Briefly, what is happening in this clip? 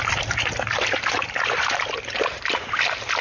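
A dog wading in shallow, muddy pond water: many small irregular splashes and drips.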